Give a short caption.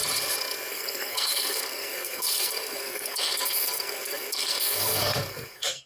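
Drill press running as a twist drill bit cuts a pin hole through a steel knife tang.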